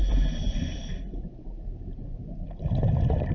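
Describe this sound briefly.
Scuba diver breathing underwater through a regulator.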